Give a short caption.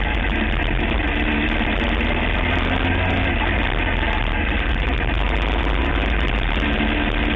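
Sportbike engine running on a racetrack, its pitch rising and falling with the throttle, under a constant heavy rush of wind on the camera.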